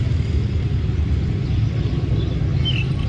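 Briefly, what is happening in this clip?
Steady low outdoor rumble.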